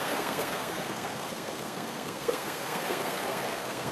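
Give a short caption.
Sea water lapping against a boat's hull.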